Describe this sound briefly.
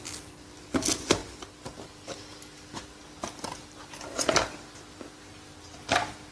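Hands handling a tablet's retail packaging: plastic wrap and cardboard rustling and crinkling, with scattered taps and knocks as box parts and accessories are lifted and set down.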